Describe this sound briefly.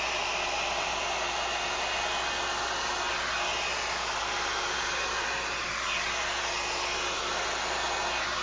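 Conair InfinitiPro all-in-one dryer brush blowing steadily on its low setting while brushing through hair.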